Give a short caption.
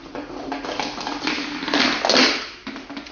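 A puppy playing with a rubber chicken chew toy on a tile floor.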